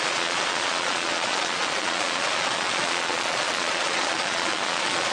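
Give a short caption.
Steady rain, loud and even.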